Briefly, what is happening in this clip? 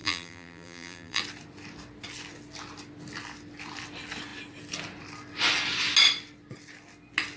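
A utensil mixing mashed squash and flour in a glass bowl, with irregular clinks against the glass and soft scraping.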